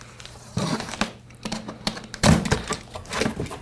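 A utility knife slicing through packing tape on a cardboard box, then the cardboard flaps being pulled open with rustling, scraping and a sharp knock about two and a half seconds in.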